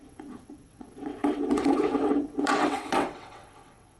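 Slinky Dog toy being handled and laid down on a tabletop: a run of clattering clicks and knocks from its plastic body, the loudest knock a little past halfway.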